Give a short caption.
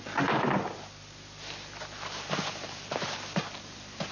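Footsteps and small knocks in a room, with a door being shut.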